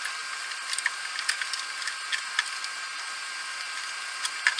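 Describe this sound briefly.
Irregular light clicks and taps, sparse and uneven, over a steady hiss.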